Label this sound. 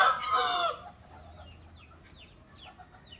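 rooster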